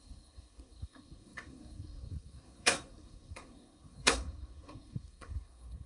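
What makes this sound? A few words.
gas igniter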